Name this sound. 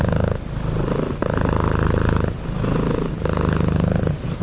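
cat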